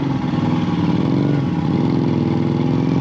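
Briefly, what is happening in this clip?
Royal Enfield Himalayan's single-cylinder engine, heard from the rider's position. It comes in suddenly and runs at low revs.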